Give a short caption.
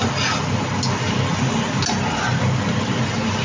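Meat and vegetables sizzling in a wok as they are stir-fried.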